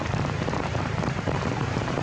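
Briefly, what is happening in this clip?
Steady heavy rain pouring onto forest leaves and branches, an even hiss of countless drops.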